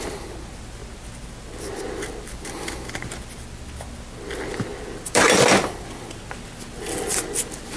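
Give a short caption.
Small scissors snipping and trimming cloth rim tape, with quiet rustling as the tape is handled.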